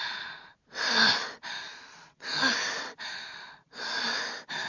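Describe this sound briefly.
A boy's voice breathing hard in gasps and sighs.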